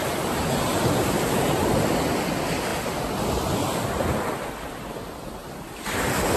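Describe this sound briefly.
Small ocean waves breaking and washing up a sandy beach.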